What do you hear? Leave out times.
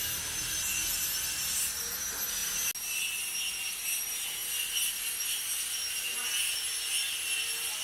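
Workshop machinery noise: a steady high-pitched whine over a rasping haze.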